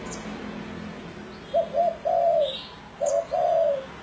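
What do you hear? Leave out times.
Spotted dove cooing.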